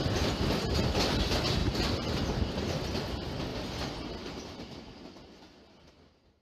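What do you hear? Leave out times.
Passenger train running on the line, heard from inside a carriage near an open door: a steady rumble and rush with wheels clattering over the rail joints.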